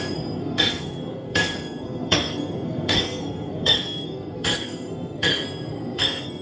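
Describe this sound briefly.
Hand hammer striking hot coil-spring steel on an anvil while forging a knife blade: a quick flurry of light taps.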